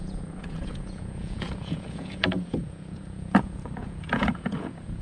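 Water splashing and sloshing around a small wooden sampan, with a few short knocks and splashes from about two and a half seconds in, over a steady low rumble.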